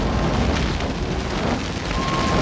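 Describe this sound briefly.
Grass fire burning through dry veld grass: a steady, dense crackling rush.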